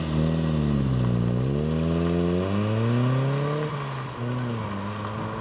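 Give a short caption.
Vauxhall Vectra C 2.2's four-cylinder engine heard through a Cobra Sport stainless steel rear box with twin slash-cut tailpipes, revved over and over while parked: about a dozen quick revs, each rising and falling in pitch, with idle between.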